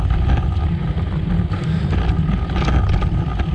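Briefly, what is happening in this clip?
Wind buffeting the microphone on a fast road-bike descent, a steady low rushing noise with the tyres rumbling on rough, cracked asphalt.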